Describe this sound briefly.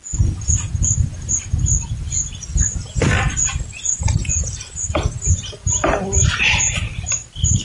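Field ambience: wind rumbling on the microphone.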